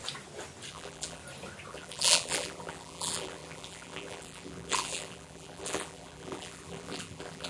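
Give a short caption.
Crisp pani puri (golgappa) shells crunching as they are cracked and bitten, with soft chewing in between.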